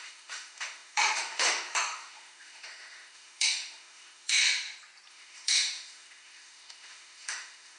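Irregular sharp clinks and knocks of kitchen utensils against dishes, about ten in all, each ringing briefly, the loudest about halfway through.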